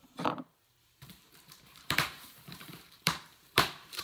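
Cardboard packaging handled while a boxed subwoofer is pulled out of its shipping carton: four sharp knocks, the last the loudest, with cardboard scraping and rustling between.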